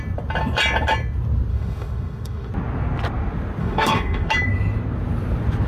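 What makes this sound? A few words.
floor jack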